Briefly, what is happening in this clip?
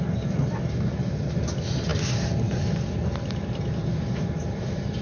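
ICE 4 high-speed train running, heard from inside a passenger carriage: a steady low rumble from the wheels and running gear.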